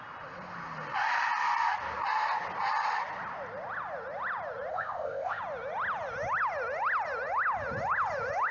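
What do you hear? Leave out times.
Police car siren in a fast yelp.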